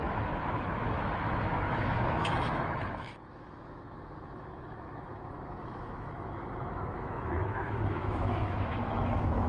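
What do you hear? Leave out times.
Passing road traffic.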